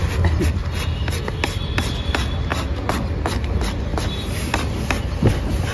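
A hand blade paring an ox's hoof horn: an irregular run of sharp scrapes and clicks as the blade cuts, over a low steady rumble.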